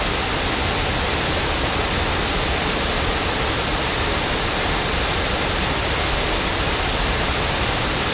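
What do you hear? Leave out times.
Water pouring over a low stone dam and rushing across the rocks below: a steady, unchanging rush.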